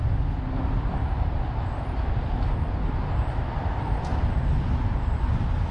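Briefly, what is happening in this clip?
Steady low road and wind rumble of a car driving through city traffic, picked up by a camera mounted on the outside of the car.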